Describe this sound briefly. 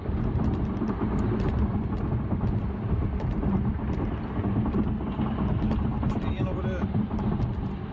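Steady road and engine noise inside a moving car's cabin, with quiet talking at times.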